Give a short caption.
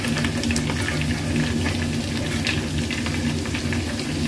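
Hot oil frying in a pan: a steady sizzle with frequent small crackles and pops, over a low steady hum.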